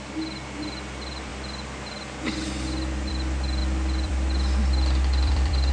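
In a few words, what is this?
cricket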